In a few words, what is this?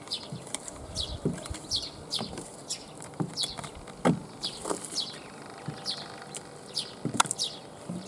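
high heels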